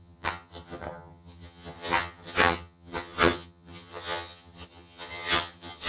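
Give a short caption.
Cardboard box being opened by hand: flaps pulled apart with sharp tearing and rustling.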